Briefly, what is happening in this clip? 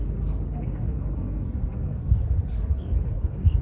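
Small birds chirping in short, scattered calls over a steady low outdoor rumble.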